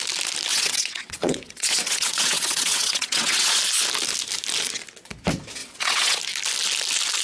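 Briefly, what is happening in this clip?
Foil trading-card pack wrappers crinkling and tearing as packs are ripped open and cards pulled out, in long stretches broken by short pauses. About five soft knocks come in between, as cards are tapped or set down on the table.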